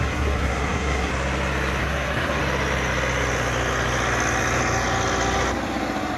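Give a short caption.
Massey Ferguson 385 tractor's diesel engine working under load as it pushes sand with a front blade. The revs rise and fall several times.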